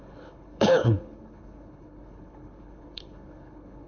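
A man gives one short cough to clear his throat, about a second in. A faint click follows near the end.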